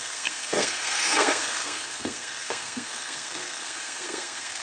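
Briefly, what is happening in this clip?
Lamb and yogurt masala sizzling in a metal karahi while a metal spatula stirs and scrapes it, with scattered clacks of the spatula against the pan.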